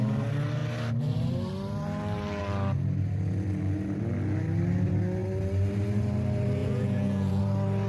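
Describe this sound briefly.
Several bump-and-run race cars' engines running together on a dirt track, revving and easing off as the drivers accelerate.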